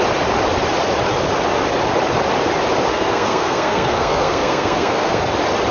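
Steady rush of a FlowRider surf machine's pumped sheet of water pouring up and over the wave surface.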